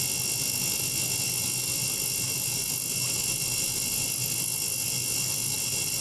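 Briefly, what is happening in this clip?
Small motor-driven circulation pump running steadily and pushing water through tubing into an ultrasonic tank, with a low hum under a steady high-pitched whine made of several tones.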